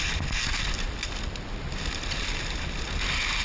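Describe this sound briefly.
Dry fallen leaves rustling and crunching close by as someone shifts and moves low through leaf litter, in two longer swells with scattered small snaps.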